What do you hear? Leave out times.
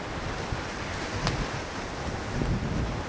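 Sea surf washing on the shore with wind buffeting the microphone, a steady rush.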